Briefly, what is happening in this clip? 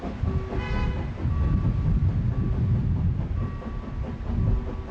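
Harz narrow-gauge 2-10-2 tank steam locomotive 99 7241-5 starting a train: its exhaust chuffs in a steady rhythm.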